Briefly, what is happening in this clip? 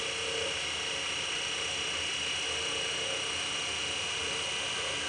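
Large DC motor, rated for 220 V DC but running off 24 V DC batteries, running steadily with an even hum and a steady high whine.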